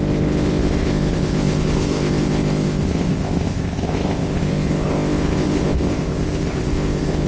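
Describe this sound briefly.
ATV (quad bike) engine running steadily while the machine is ridden along a trail.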